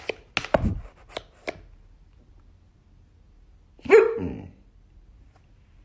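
Several sharp clicks and a dull knock from a laptop, its keys tapped and its lid shut. About three and a half seconds in, a dog gives one short bark, falling in pitch, the loudest sound here.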